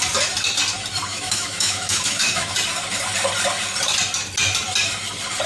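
Wire whisk stirring sugar and water in a stainless steel pot, its wires scraping and clicking irregularly against the metal.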